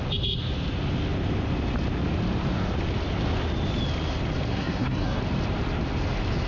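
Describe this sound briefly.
Wind rushing over the microphone of a motorcycle being ridden along a road, steady, with the engine and tyre noise underneath.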